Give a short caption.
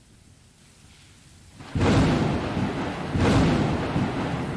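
Thunder.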